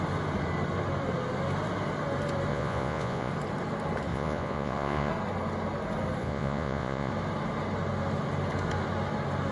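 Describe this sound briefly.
Diesel engine of an Eltec 277 tilt hoe chucker running steadily as the tracked machine works, with a wavering higher whine over the engine note.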